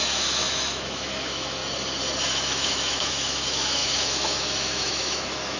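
Rumely steam traction engine hissing steam, the hiss swelling and fading over a steady low hum.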